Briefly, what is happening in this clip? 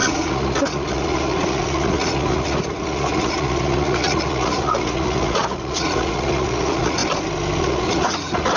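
NT18K mini excavator's engine running steadily under hydraulic load while its bucket tears into a wooden shed.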